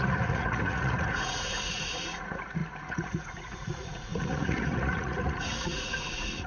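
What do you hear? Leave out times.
Scuba diver breathing through a regulator underwater, six breaths in all: each a short hiss as air is drawn through the regulator.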